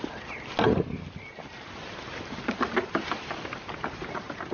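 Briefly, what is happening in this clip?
Goat hooves clattering on loose wooden pallets: an irregular string of sharp wooden knocks.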